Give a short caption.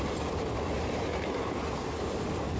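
Indian Railways locomotive horn sounding one long blast as a superfast express runs through a station without stopping.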